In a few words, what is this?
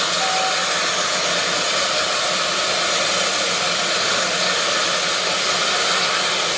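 steam locomotive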